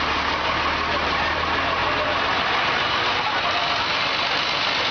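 A large truck's engine running close by amid busy street noise; its low steady hum drops out about two seconds in.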